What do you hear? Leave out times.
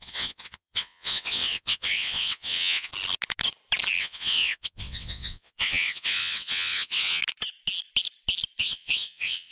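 Swiftlet call recording of the kind used to lure swiftlets into nesting houses: dense, rapid, high twittering chirps, repeatedly cut by short abrupt gaps.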